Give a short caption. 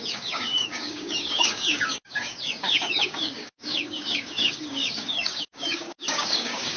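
Many birds chirping: a dense, continuous run of short, high, quickly falling chirps, with occasional low cooing from domestic pigeons.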